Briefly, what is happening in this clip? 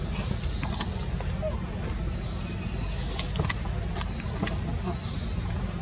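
Steady, high-pitched drone of forest insects, crickets or cicadas, holding two even tones throughout. A few sharp clicks stand out over it.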